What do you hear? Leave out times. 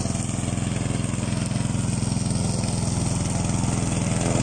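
Small petrol engine of a remote-controlled wheeled brush mower running steadily as the machine drives and mows through long grass.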